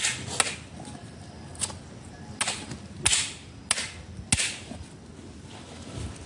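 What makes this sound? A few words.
chopping wood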